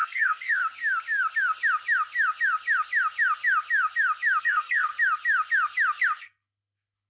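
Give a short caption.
Water-filled 3D-printed PLA bird whistle blown: a short breathy puff.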